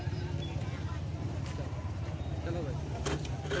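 Small motorcycles running nearby, a steady low rumble, with scattered voices of a crowd in the background.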